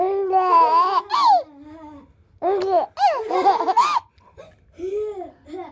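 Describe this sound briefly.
Baby laughing in about four high-pitched bouts, each a run of rising-and-falling squeals.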